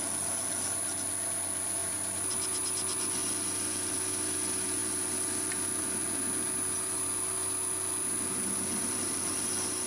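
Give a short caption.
Chinese mini lathe running with a steady motor whine while a carbide tool turns the head of a coach bolt.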